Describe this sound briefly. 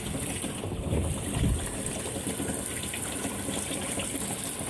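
Water running steadily into a top-load washing machine's tub as it fills.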